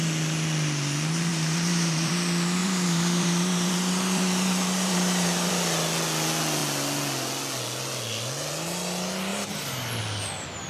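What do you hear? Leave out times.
Turbocharged diesel engine of a Super Pro Farm pulling tractor held at high revs under full load as it drags the sled.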